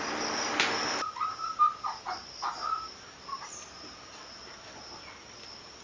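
A few short bird chirps over a steady high-pitched insect-like drone. A steady hiss stops abruptly about a second in.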